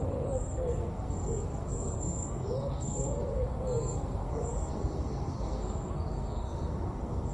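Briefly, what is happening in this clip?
Outdoor birdsong over a steady low background noise.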